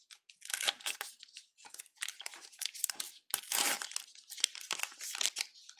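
Plastic trading card pack wrapper crinkling and tearing as gloved hands open it, in irregular crackles that are loudest about three and a half seconds in and near the end.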